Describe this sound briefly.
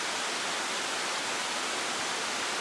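Steady, even rushing noise, like running water or a strong hiss.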